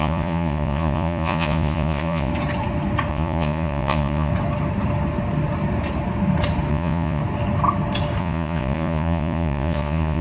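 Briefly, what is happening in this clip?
Close-up eating sounds of a person chewing Burger King French fries: irregular soft clicks and smacks from the mouth, with a faint steady hum underneath.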